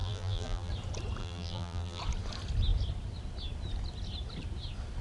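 Small waves lapping against a fishing boat's hull, with a steady low wind rumble and many faint, short high chirps scattered throughout.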